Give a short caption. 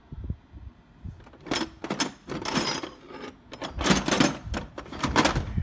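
Steel combination wrenches clinking and clattering against each other as they are handled in a toolbox drawer.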